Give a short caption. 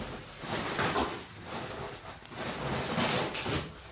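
Bubble wrap crinkling and rustling as it is handled and pulled off a barbell in a cardboard box, the crackle coming and going unevenly.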